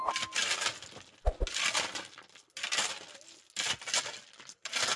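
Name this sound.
scraping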